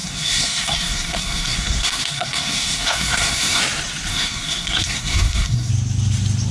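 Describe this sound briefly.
Bamboo crab trap and sticks being handled and set into a burrow: scattered light knocks and clicks of bamboo with rustling in dry grass.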